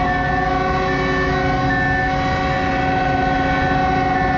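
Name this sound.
truck engine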